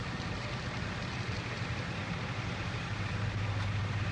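A large truck engine running steadily, a low hum over outdoor road noise. The hum drops slightly in pitch and grows louder about three seconds in.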